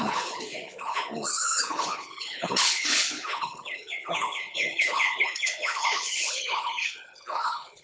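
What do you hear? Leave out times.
Bird calls.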